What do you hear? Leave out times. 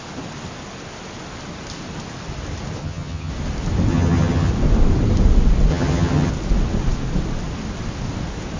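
Thunderstorm: steady rain with rolling thunder.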